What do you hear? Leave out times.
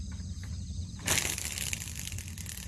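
Outdoor ambience: wind rumbling on the microphone under a steady high trilling of insects.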